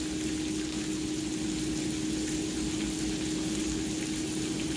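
Sauce sizzling and bubbling in a hot frying pan as a wire whisk stirs a cornstarch slurry into it to thicken it. A steady hiss throughout.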